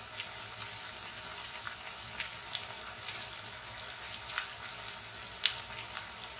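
Potatoes and onions frying in oil in a karahi: a faint steady sizzle with scattered sharp crackles and pops, the loudest near the end.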